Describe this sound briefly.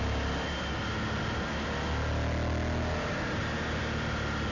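Honda Varadero V-twin motorcycle engine pulling through a series of bends, its note rising and falling with the throttle, with a few step changes in pitch, over a steady rush of wind noise.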